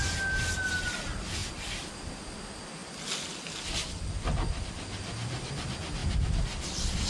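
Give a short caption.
Stiff-bristled brush scrubbing a wet dog crate tray in short scratchy strokes, with wind buffeting the microphone.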